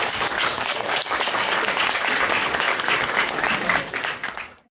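Audience applauding, a dense steady clapping that fades slightly and then cuts off abruptly near the end.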